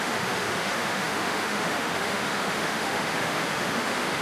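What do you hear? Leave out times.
Water rushing over a low concrete weir and gushing from several pipe outlets into churning white water: a steady, unbroken rush of falling water.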